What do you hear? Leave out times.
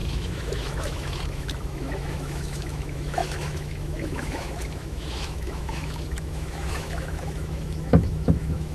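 Kayak paddling: water dripping and splashing off the paddle, over a steady low rumble.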